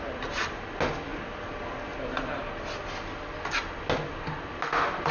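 Knife cutting a Malabar trevally on a wooden chopping board: several sharp knocks of the blade striking the board, with short scraping noises of the blade through the fish in between.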